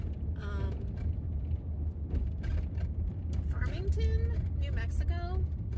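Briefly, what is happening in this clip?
Steady low road and engine rumble inside a moving van's cabin, with a woman talking over it in short stretches.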